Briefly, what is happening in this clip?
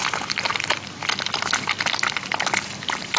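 Pekin and Cayuga drakes dabbling, their bills rapidly sifting and slurping through wet mud and leaves around a water bowl.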